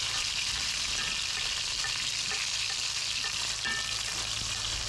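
A piece of fish frying in hot oil in a cast-iron skillet: a steady, even sizzle.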